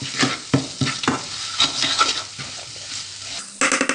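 A black spatula scraping and stirring spice masala frying in oil in a non-stick kadhai, in uneven strokes over a faint sizzle, the heat kept low-medium so the spices don't burn. Near the end comes a quick run of sharp knocks, the loudest sound.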